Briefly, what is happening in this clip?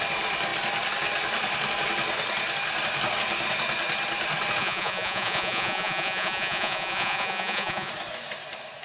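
Electric hand mixer running steadily at a high speed, its twin beaters whirring through cake batter in a bowl.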